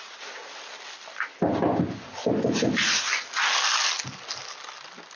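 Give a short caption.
Scattered knocks, scuffs and rustling noises in several short clusters, with quieter stretches between.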